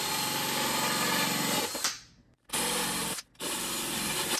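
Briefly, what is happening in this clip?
Cordless drill running.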